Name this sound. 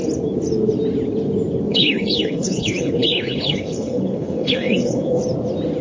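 bird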